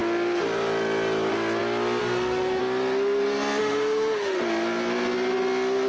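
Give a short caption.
Porsche 910 race car engine heard from inside the open cockpit at racing speed. The engine note climbs steadily and drops sharply at each gear change, several times over, with dips and quick rises as the car brakes and accelerates.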